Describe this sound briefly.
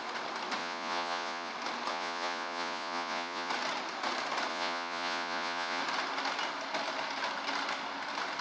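Wheels of a loaded 5-inch-gauge ride-on miniature train clicking steadily over the rails as the long string of passenger cars rolls past.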